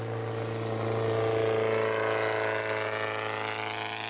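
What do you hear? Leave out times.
Mitsubishi Lancer race car passing at speed with its engine held at steady high revs.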